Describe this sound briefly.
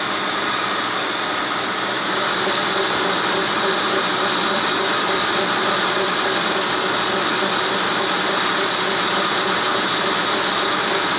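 Ford 4.6-litre single-cam V8 running, heard up close at the serpentine drive belt and its accessory pulleys, with steady high-pitched tones over the engine sound.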